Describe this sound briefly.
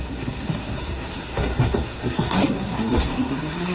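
A New Way rear-loader recycling truck idles while plastic recycling carts are tipped into its hopper, with repeated knocks and bangs of the carts and falling recyclables.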